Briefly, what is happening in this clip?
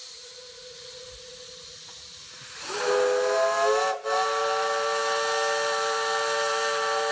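Steam whistle on locomotive steam, sounding a chord of several notes at once.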